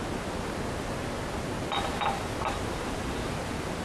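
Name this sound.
pump parts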